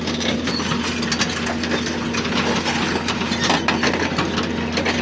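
Hitachi hydraulic excavator's diesel engine running steadily, with irregular clicks and knocks of stones and metal as it carries an air compressor hung from its bucket.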